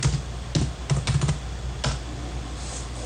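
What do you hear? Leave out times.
Typing on a computer keyboard.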